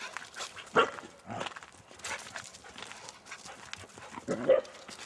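Blue merle border collie barking: a sharp bark about a second in and a louder one near the end. Rustling and crackling run in between.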